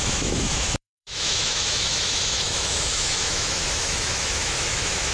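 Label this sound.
waterfall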